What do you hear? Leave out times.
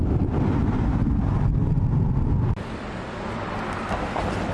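Outdoor street ambience.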